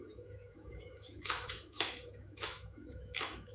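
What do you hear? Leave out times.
A person eating rice and curry by hand: soft wet mouth clicks while chewing.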